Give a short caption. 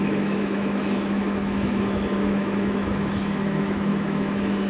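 A steady low hum with a faint even hiss under it.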